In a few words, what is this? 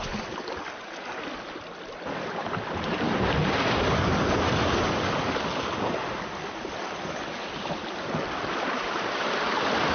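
sea waves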